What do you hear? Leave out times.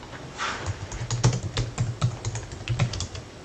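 Typing on a computer keyboard.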